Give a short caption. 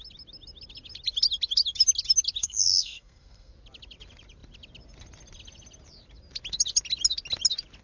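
European goldfinch singing: several loud bursts of rapid, liquid twittering, some ending in quick upward sweeps, with softer twittering and a thin held note between the bursts.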